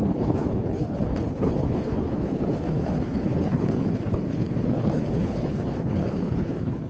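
Strong hurricane wind buffeting the microphone: a steady, low, fluttering rumble that never lets up.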